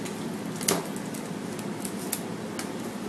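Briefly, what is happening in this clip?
Clear tape being pulled and torn off a desktop tape dispenser.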